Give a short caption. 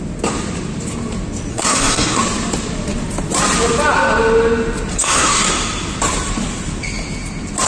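Badminton rackets hitting a shuttlecock in a doubles rally.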